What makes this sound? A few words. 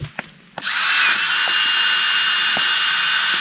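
air pump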